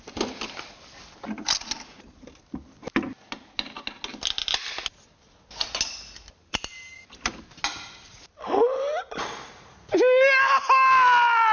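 Scattered clicks, knocks and clinks of welding cables, a TIG torch and brass gas fittings being handled and connected on a welder cart. About ten seconds in, a man's long wavering wail cuts in, the loudest sound here: an exasperated cry at a TIG welder that won't work.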